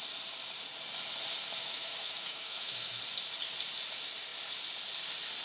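Whole climbing perch (koi fish) frying in hot oil in a kadai: a loud, steady sizzle that grows a little about one and a half seconds in.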